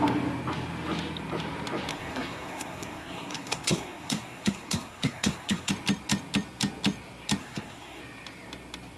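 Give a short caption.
Typewriter mechanism clicking as its carriage is run along the line to test where it binds and line-locks short of the margin.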